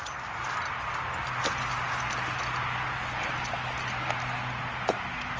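Light metallic jingling and clicking from a Great Dane's metal-studded collar as the dog moves about and picks up its ball, over a steady hiss and a low hum.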